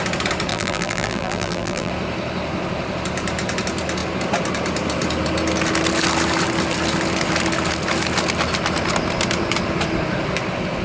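An engine idling with a rapid ticking clatter over a steady low hum. A steady tone joins about halfway through and stops a little before the end.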